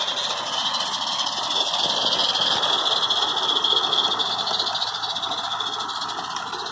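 Roundhouse Palmerston live-steam garden-railway locomotive running under steam: a steady hiss made of fast, even exhaust beats, a little louder in the middle as it passes and easing off near the end.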